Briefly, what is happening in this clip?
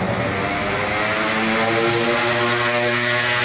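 A motor vehicle engine running, growing steadily louder to a peak.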